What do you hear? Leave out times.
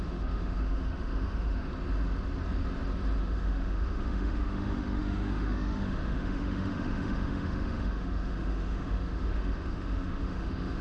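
Kawasaki Versys-X 300's parallel-twin engine running while riding at a steady pace, its pitch drifting up and down a little with the throttle, over a strong low rumble of wind and road noise.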